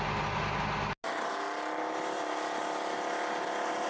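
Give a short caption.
Big four-wheel-drive farm tractor diesels running under load. First a green John Deere pulling a field cultivator runs steadily with a noisy rush.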